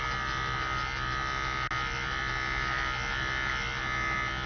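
Electric pet grooming clippers running steadily through matted dog fur. The hum wavers slightly in pitch as the blade meets the mats.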